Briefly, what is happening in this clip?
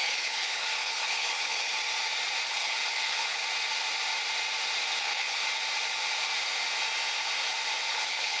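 Steady, unbroken whir of a fan moving air, a loud even rushing noise with faint steady tones in it that does not change.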